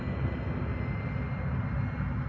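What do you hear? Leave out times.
Jet airliner's engines running on a takeoff roll: a steady rushing rumble with a faint, slowly rising whine.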